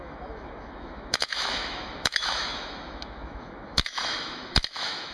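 Closed-bolt submachine gun firing short strings and single shots: a quick pair about a second in, single shots after that, and three fast shots near the end, each with a short ringing tail.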